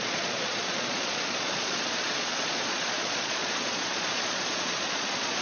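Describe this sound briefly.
Waterfall.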